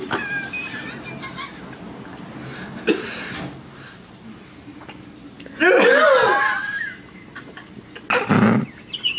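Young men laughing in bursts, the loudest about five and a half seconds in, with a short breathy burst a few seconds later and light clicks and scrapes near the end.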